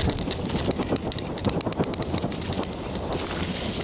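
Wind buffeting the microphone on a bicycle going fast over rough ground, with a dense run of irregular sharp clicks and rattles through the first three seconds.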